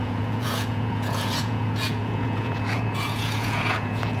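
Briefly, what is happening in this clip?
A hand tool scraping wet cement from the rim of a 4-inch pipe opening, in short irregular strokes, over a steady low hum.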